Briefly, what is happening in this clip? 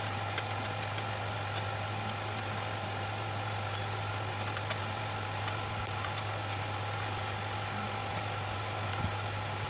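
Steady electric hum with a higher motor whine from bench equipment, with scattered light clicks of metal tools on the circuit board.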